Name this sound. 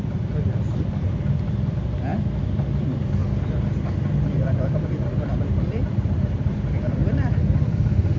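outboard motor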